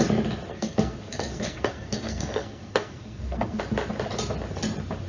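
Scattered light clicks and clinks of dishes and utensils being handled.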